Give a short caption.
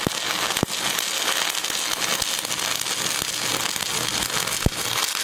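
Stick (SMAW) welding arc crackling steadily, with frequent sharp pops.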